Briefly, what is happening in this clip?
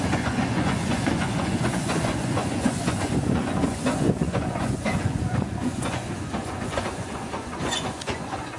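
Great Northern Railway N2 0-6-2 tank steam locomotive running past under steam.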